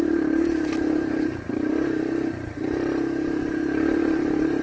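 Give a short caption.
Yamaha dirt bike engine pulling in low gear over rocky single track, the throttle opening and closing again and again.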